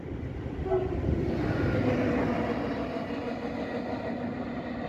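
SM42 diesel shunting locomotive running light engine toward the listener. Its engine and running gear rumble, with steady tones that come in and grow louder about a second or two in as it nears.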